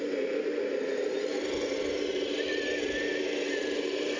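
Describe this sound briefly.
A 1/14-scale RC model machine running with a steady whir and hum that holds one pitch throughout, with a few faint clicks.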